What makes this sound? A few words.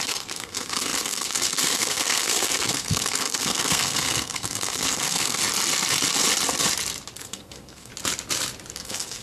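plastic bag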